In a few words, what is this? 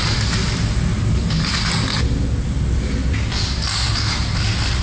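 spray can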